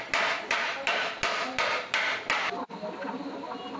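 Hammer blows on the end shield of a 20 kW three-phase generator: eight sharp, ringing strikes, about three a second, that stop abruptly about three seconds in.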